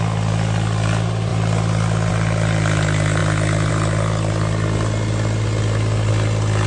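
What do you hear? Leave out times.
Farm tractor's diesel engine running steadily as it pulls a cultivator through a wet, muddy field.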